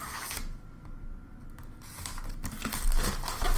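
A 2020-21 Upper Deck Series 1 hockey card pack wrapper being torn open and crinkled by hand, with sharp crackles that grow louder in the second half.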